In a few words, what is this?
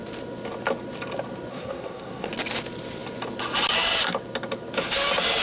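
cordless drill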